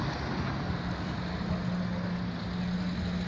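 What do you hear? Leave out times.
Street traffic: car engines running nearby with a steady low hum, over a constant wash of road noise.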